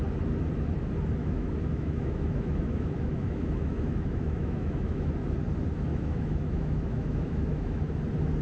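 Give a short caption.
Airbus A319 cabin noise in flight: a steady drone of jet engines and rushing air, with a low hum that does not change.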